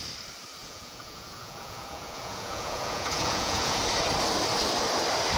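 Diesel locomotive hauling passenger coaches approaching and passing close by: engine and wheels on the rails grow steadily louder from about two and a half seconds in, with a heavy low rumble near the end as the coaches roll past.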